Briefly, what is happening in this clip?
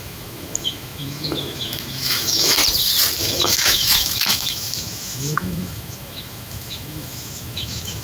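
Rustling and crackling of footsteps brushing through dry scrub and leafy crop plants, in irregular bursts with quieter stretches between, and a few faint bird chirps.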